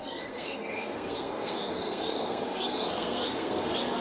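Outdoor ambience fading in: a bird repeating short, quickly rising call notes, about two or three a second, over a steady background hush.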